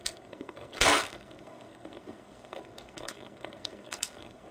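Small sharp plastic clicks and rattles from handling a 1911-style airsoft pistol while loading BBs into it, with one louder short rattling burst about half a second in.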